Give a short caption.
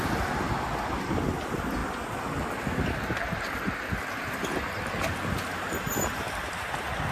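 Road traffic noise with wind on the microphone.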